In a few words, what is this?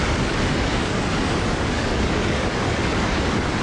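wind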